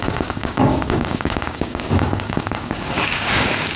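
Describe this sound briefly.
Close-up ASMR trigger sounds.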